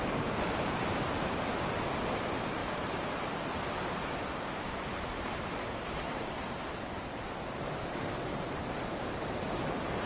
Chaikou Diving Area, Lüdao Township - Diving Area
Waves and tides, Diving Area
Zoom H6 XY+ Rode NT4
Taitung County, Taiwan, 31 October 2014